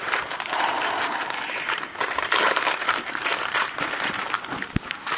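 Paper napkins rustling and crinkling as they are handled and unfolded, with one short, dull low bump about five seconds in.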